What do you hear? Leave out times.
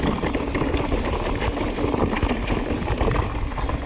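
Mountain bike descending a dirt trail at speed: wind buffeting the microphone, with the tyres rolling and crunching over dirt and rock.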